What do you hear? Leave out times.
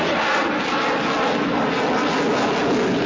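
Eurofighter Typhoon's twin EJ200 turbofan jet engines in a flying display, afterburners lit, a loud continuous jet noise with slowly sliding pitch as the jet passes.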